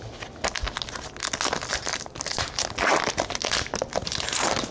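Foil trading-card pack wrapper crinkling and tearing as it is opened by hand, a run of short rustles and crackles.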